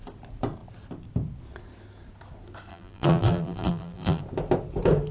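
A few faint clicks, then from about three seconds in a run of knocks and rattles, some with a short metallic ring: the sheet-metal heater assembly of a tumble dryer being handled and set against the dryer's metal back panel.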